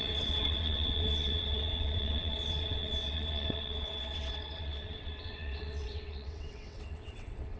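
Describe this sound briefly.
Wheels of a distant Norfolk Southern intermodal freight train squealing in a high, steady, several-toned squeal over a low rumble. It fades slowly as the train moves away.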